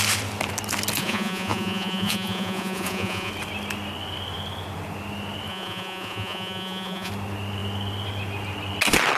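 .54-calibre Kibler Woodsrunner flintlock rifle firing one black-powder shot about nine seconds in, its report echoing and trailing off over about two seconds. Before it there is rustling and a few light clicks as the rifle is brought up against the tree.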